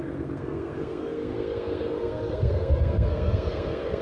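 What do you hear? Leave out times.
Twin DLE-35RA two-stroke gasoline engines of a large radio-controlled F7F Tigercat model droning in flight, the pitch slowly shifting. It grows steadily louder as the plane comes down toward the field to land.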